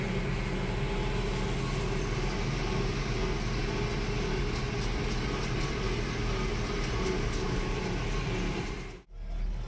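A tractor engine runs steadily under load while mowing hay, heard from inside the cab along with the mower's drive noise. The sound breaks off for a moment near the end, then the tractor carries on running.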